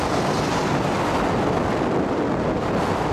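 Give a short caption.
Steady rushing noise from riding on top of a moving truck: wind buffeting the microphone, mixed with the truck's road and engine noise.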